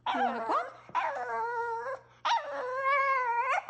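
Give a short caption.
Shih tzu "talking": a string of about five drawn-out, wavering whine-yowls whose pitch slides up and down, with short gaps between them and a longer pause before the last one.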